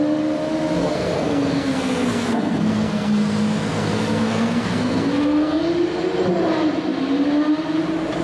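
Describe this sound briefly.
Lamborghini Aventador's naturally aspirated V12 engine running, its note rising and falling as the revs climb and drop again and again.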